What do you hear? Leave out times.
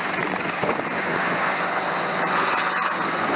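Schweizer 300 light helicopter's piston engine and rotor running steadily as it hovers and manoeuvres low over the ground.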